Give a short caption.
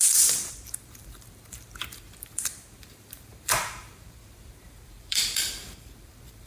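Irregular sharp clicks, taps and rustles of hands handling plastic lip balm sticks and their caps over a glass dish of slime.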